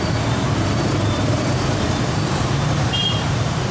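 Steady rumble of busy road traffic passing close by.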